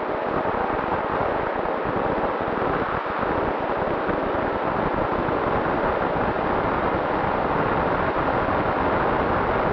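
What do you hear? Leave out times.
Steady wind rush on an onboard action camera's microphone aboard a Volantex Ranger 757-3 RC plane in flight, with the constant hum of its electric motor and propeller underneath.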